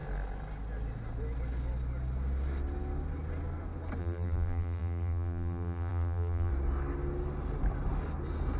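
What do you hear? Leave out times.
A car's engine and tyre noise heard from inside the cabin while driving through town streets.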